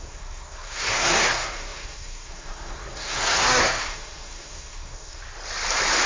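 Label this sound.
ocean waves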